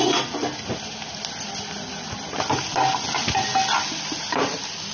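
Metal ladle stirring onions, mutton pieces and ginger-garlic paste frying in an aluminium pot, scraping and clinking against the metal over a steady sizzle of oil. A sharper knock of the ladle on the pot comes about four and a half seconds in.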